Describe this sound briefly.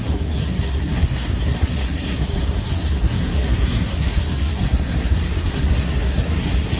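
Freight cars rolling past.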